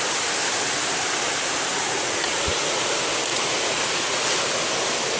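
Steady rushing of flowing water from a jungle stream, with a few faint clicks and a soft thump around the middle.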